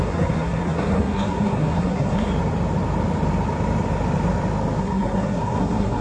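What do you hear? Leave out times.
Diesel engines of a Powertrac tractor and a JCB 3DX backhoe loader running.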